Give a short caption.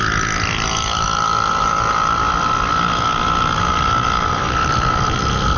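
Small motorcycle engines running at riding speed, the pitch rising and falling in places.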